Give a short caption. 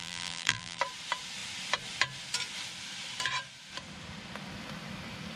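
Pork sausage and onion frying in a cast-iron pot.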